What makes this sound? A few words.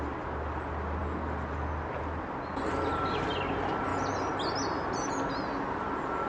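songbird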